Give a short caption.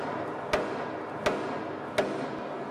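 Gas heating torches hissing steadily on the edge of a steel boiler plate being heated for flanging.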